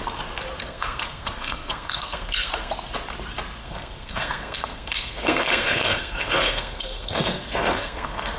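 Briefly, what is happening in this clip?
Close-miked eating sounds of a whole cooked octopus in chili oil.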